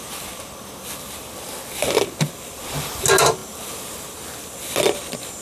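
Lids being set down onto two glass mixing bowls: three short, soft knocks about one and a half, three and four and a half seconds in, the middle one the loudest.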